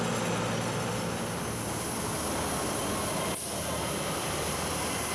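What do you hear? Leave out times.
Heavy diesel machinery of an asphalt milling machine running steadily at work, a constant low engine drone under dense grinding noise.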